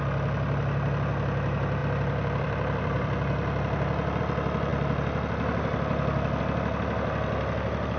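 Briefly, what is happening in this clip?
2003 Al-Ghazi tractor's diesel engine running steadily while it pulls a three-bottom plough through sandy soil, with a low, even pulsing.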